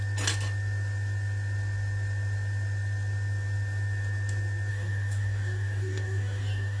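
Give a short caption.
A steady low electrical hum, with scattered light clicks and taps of tweezers and small metal parts on a workbench.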